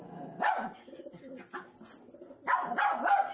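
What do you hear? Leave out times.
Small dog barking in quick runs of several sharp barks, with short pauses between runs.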